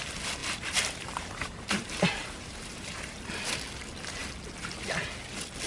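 Hands squelching and pulling apart clumps of wet mud and weed on a plastic mesh net, in irregular wet bursts with the net rustling.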